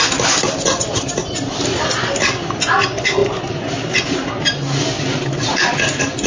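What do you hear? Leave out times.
Two metal forks clicking and scraping against a slow cooker's crock as cooked chicken is pulled apart in its juices: many quick, irregular clinks.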